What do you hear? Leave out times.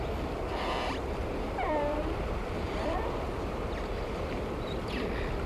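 Steady low rumble of harbour wind and sea.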